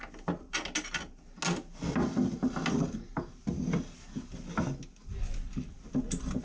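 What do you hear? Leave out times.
Black plastic ice-shuttle parts and hardware being handled and fitted together on a wooden workbench: irregular clicks, knocks and rubbing as a reducer holder is set onto the frame.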